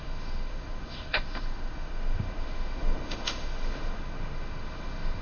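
A door's metal bolt and latch clicking sharply twice, about a second in and again past the middle, as the door is unbolted, over a steady low background rumble.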